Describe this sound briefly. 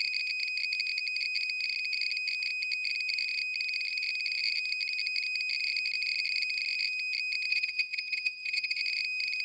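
Homemade Geiger counter with an SBM-20 tube in alarm: a steady high-pitched beep tone with a dense rush of counts around it, starting abruptly. The count rate is about 18,000 counts per minute, around 80 µSv/h, from a piece of uraninite (pitchblende) ore held against the tube.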